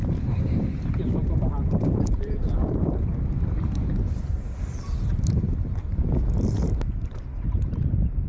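Wind buffeting the microphone: a steady, uneven low rumble, with a few faint ticks.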